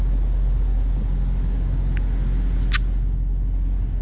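Steady low drone of idling diesel truck engines. A short, sharp high chirp cuts through it about three seconds in.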